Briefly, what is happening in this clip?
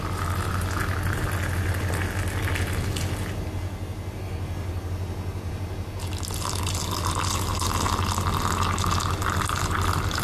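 Milk poured in a thin stream into glass mugs of whipped coffee, in two pours: a short one.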